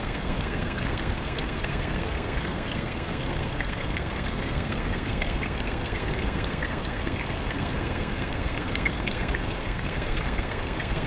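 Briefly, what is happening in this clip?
Stream water running through a gold sluice box: a faint, steady trickling and burbling.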